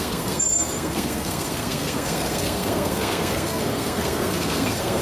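One short, high trainer's whistle blast about half a second in, as the sun bear touches the target stick: the signal that she has earned her honey reward. Under it a steady hiss and faint background voices.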